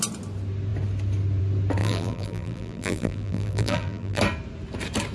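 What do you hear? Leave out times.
Steel gantry-crane parts and hardware clinking and knocking as they are handled and fitted together, with scattered sharp metallic clanks, over a steady low hum.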